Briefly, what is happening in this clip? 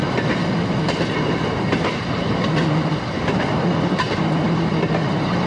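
Railroad motorcar (speeder) running along the track: a steady engine drone with the wheels clicking over rail joints.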